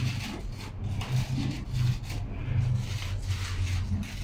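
Crepe paper flowers rustling and rubbing as they are handled and fixed onto the stand, in a run of short strokes.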